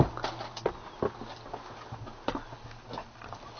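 Footsteps and light knocks on the floor of an RV, a handful of irregularly spaced thuds, most of them in the first second and a half.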